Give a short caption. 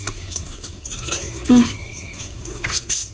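Close-miked slurping and chewing of a mouthful of fried instant noodles, with many sharp wet smacking clicks.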